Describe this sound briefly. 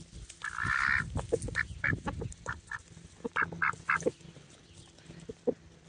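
Domestic ducks quacking softly while they feed.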